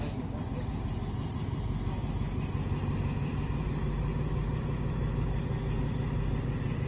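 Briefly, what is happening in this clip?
Diesel locomotive engine running with a steady low drone while shunting passenger coaches.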